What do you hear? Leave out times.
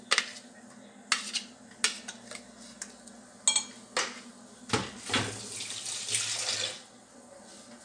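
A spoon repeatedly knocking and scraping against a blender jar and a glass bowl, sharp separate clinks and taps, as thick blended rice paste is scraped out of the jar.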